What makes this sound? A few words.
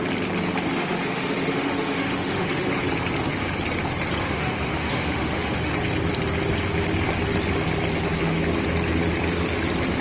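ambient noise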